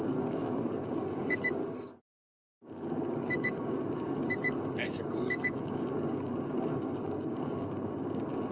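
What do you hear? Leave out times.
Steady road noise inside a moving car's cabin: tyres on the highway and the engine running.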